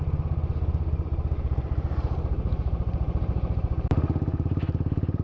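Motorcycle engine running at a steady beat under way, heard from on the bike. There is a sharp click about three and a half seconds in.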